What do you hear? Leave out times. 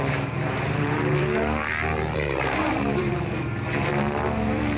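Radio-controlled helicopter flying: a steady drone from its rotor and drive, with a whooshing that sweeps up and down in pitch as it passes close.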